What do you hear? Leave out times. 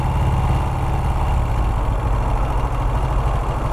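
1951 Vincent Rapide's V-twin engine running on the road under wind rush.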